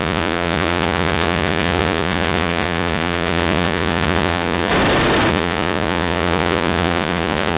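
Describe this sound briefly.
RC model airplane's small piston engine running hard, heard very loud from a camera mounted right beside it, together with a rush of air.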